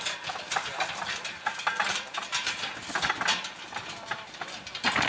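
Wooden handcart clattering and rattling as it is pulled over rough, uneven ground, a steady run of irregular knocks with a louder clatter about five seconds in.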